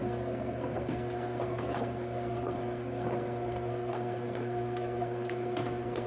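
Scattered light clicks and taps from hands handling metal lock parts and wiring inside a car door, over a steady hum.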